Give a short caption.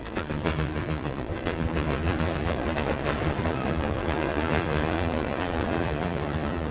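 Norfolk Southern manifest freight train's tank cars and covered hoppers rolling past: a steady rumble of steel wheels on rail, with scattered wheel clicks over the rail joints.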